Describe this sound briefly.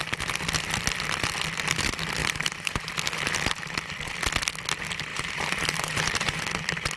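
Waterfall water pouring down onto a GoPro camera: a loud, dense, continuous rush with constant spatter and drumming on the camera.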